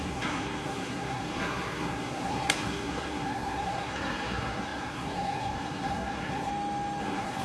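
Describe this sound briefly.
Intermediate-frequency induction furnace running while melting a charge: a steady, even whine over the general noise of the plant.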